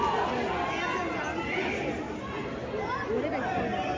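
Chatter of many overlapping voices from a crowd of spectators in a large hall, none standing out clearly.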